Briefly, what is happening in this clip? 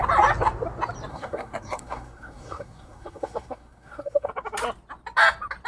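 Backyard chickens clucking steadily.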